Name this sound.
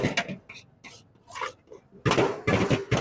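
wok and ladle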